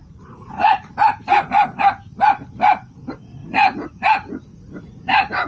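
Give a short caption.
A dog barking repeatedly in short, sharp barks.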